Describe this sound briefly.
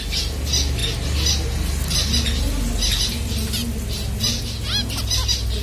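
A flock of zebra finches calling constantly while feeding.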